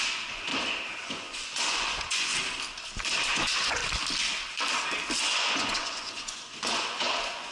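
Hockey sticks clacking and scraping on a concrete floor during play at the goal, with repeated sharp taps and thuds.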